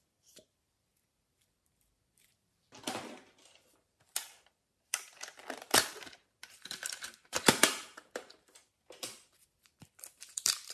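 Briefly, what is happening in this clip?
Thin plastic wrapper crinkling and soft clay tearing as blue modelling clay is squeezed out of its packet and pulled apart by hand.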